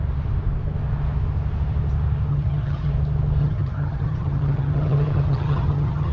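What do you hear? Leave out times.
A semi truck's diesel engine idling.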